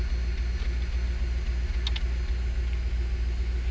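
A car engine idling steadily, with a few faint clicks from a hand handling the trunk lining.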